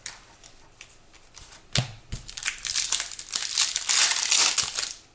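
Foil trading-card pack crinkling in the hands as it is torn open, in uneven bursts. The loudest crinkle comes a little past the middle.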